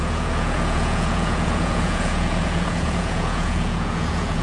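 Engine idling steadily just after a cold start in below-freezing weather.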